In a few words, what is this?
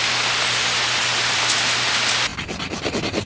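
box latch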